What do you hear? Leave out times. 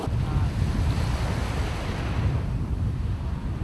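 Start horn for a triathlon swim start.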